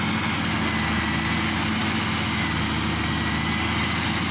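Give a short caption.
Tractor diesel engines running steadily under load as a Deutz M610 tows a stuck Fendt 714 and its Horsch Pronto 3 seed drill out of soft ground. Low, even drone with a thin steady whine above it.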